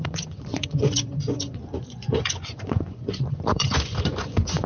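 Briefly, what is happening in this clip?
Spoons clinking and scraping against plates and bowls as food is served, a string of short irregular clicks.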